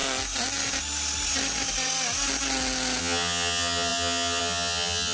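Electric drill running steadily under load while boring holes in PVC for a switch and an indicator light. Its whine sags a little in pitch about three seconds in and eases slightly just before the end.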